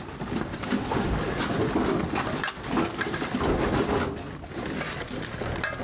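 A dove cooing repeatedly, over short knocks and rattles of scrap metal being handled and loaded into a van.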